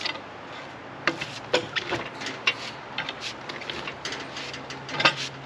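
Irregular clicks and knocks of a steel cant hook gripping and levering a log on a sawmill's log deck, over a low steady hum.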